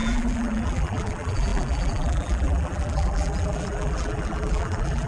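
Wind rumbling on the microphone, with a few faint, drawn-out tones in the background.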